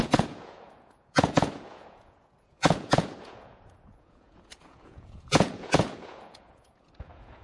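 Gunshots fired in quick pairs: four double-taps, each pair about a quarter second apart and the pairs a second or two apart. Each shot has a short echo trailing off.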